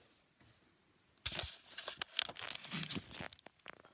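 Rustling, crackling handling noise with scattered sharp clicks and knocks, starting about one and a half seconds in, as the phone filming is picked up and repositioned in front of the sewing machine.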